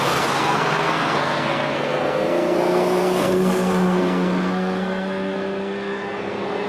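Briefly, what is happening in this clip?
A string of cars driving past one after another, each engine note swelling and fading as it goes by, with a steady engine note underneath.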